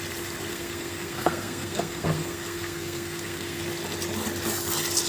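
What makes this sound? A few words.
frying food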